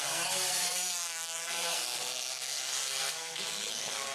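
Two-stroke 125cc underbone race motorcycles running at high revs as they pass, several engines overlapping, their pitch rising and falling.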